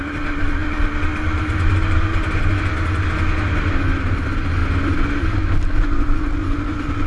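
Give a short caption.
Dirt bike engine running at a steady cruise along a gravel track, its pitch wavering slightly with the throttle.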